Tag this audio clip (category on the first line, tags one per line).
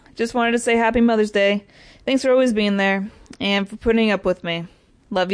Speech > Solo speech
CasualVoice
EverydayLove
HappyMothersDay
MothersDay
ThanksMom
VoiceOver